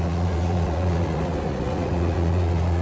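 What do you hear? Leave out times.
Kubota DC-105X combine harvester running steadily as it cuts and threshes rice: a deep, even engine drone with a steady higher hum from the machinery.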